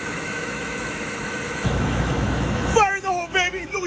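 Carlin oil burner running on an open bench: a steady motor and blower hum with a faint whine, joined about two seconds in by a deeper rumble as the flame burns. From about three seconds a man's voice talks loudly over it.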